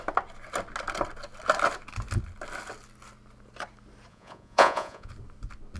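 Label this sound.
plastic wrap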